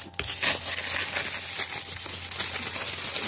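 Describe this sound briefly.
Paper release backing from self-adhesive vinyl floor tiles crinkling, rustling and peeling in repeated bursts as it is handled and rubbed over the tile.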